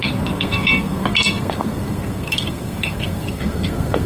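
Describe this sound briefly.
Light metallic clinks and taps of engine parts being handled and fitted onto the cylinder head's exhaust studs, some ringing briefly.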